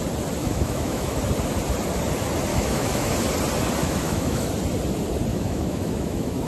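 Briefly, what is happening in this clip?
Ocean surf washing up over the sand: a steady rush of breaking waves and fizzing foam that swells and eases slightly.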